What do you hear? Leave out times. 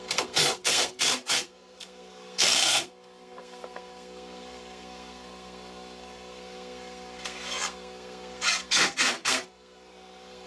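Cordless impact driver sinking screws into 2x4 framing lumber in a series of short bursts, some broken into quick stutters, over a faint steady hum.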